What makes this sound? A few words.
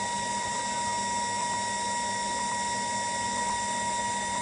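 soldering machine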